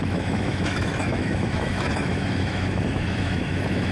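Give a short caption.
Truck-mounted borewell drilling rig running at work: a loud, steady engine drone under a dense, rapid knocking from the drill string.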